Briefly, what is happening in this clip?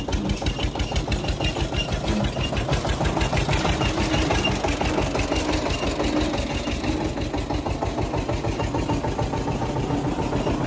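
Tractor diesel engine running steadily with a fast, even chugging beat.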